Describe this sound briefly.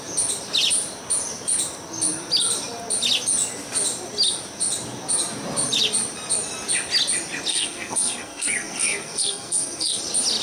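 Birds chirping.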